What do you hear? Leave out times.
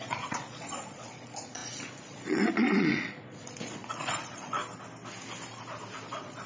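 Black Labrador puppy at play on a tiled floor: scattered clicks and scuffles of claws and a plastic ball.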